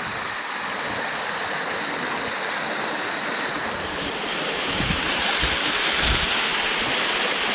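Steady rushing of a small rocky waterfall cascading down the cliff, with a few low thumps on the microphone about five to six and a half seconds in.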